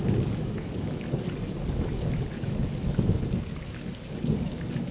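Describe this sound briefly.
Thunderstorm.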